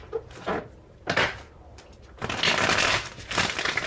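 A tarot deck being shuffled by hand: a few soft card flicks, a single sharp snap about one and a half seconds in, then a dense burst of cards shuffling for under a second a little after halfway.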